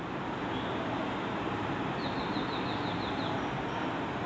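Steady rumbling background noise, with a quick run of about eight high chirps about two seconds in.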